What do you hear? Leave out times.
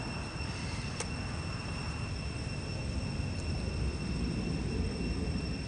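Outdoor field ambience.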